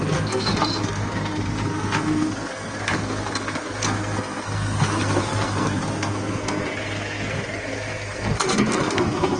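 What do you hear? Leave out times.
JCB 3DX backhoe loader's diesel engine running steadily under load while the backhoe arm digs and swings, with scattered short knocks and clatter through the work.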